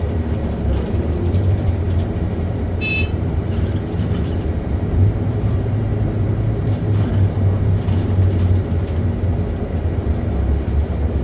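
Daewoo BS120CN low-floor city bus driving, heard from inside the cabin: a steady engine and road rumble. A short high-pitched tone sounds once about three seconds in.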